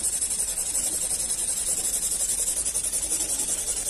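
Yellow felt-tip marker rubbing on paper in quick, even back-and-forth strokes as a stripe is filled in: a faint, high scratchy hiss pulsing several strokes a second.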